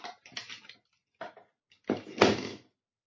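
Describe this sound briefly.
Hands unpacking a box: paper packaging rustling and crinkling and a cardboard insert being handled, in irregular bursts with a few louder crackles and knocks.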